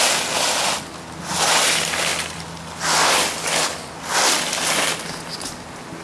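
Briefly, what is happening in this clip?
Footsteps through a thick layer of dry fallen leaves.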